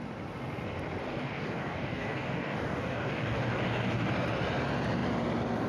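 A car passing on a road covered in about an inch of new snow: its tyre hiss swells to a peak about four seconds in, then starts to fade.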